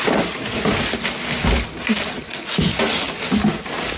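Microwave packaging being handled inside a cardboard box: plastic wrap and paper crinkling, and styrofoam and cardboard rubbing and knocking. There are two louder thumps, about two and three seconds in.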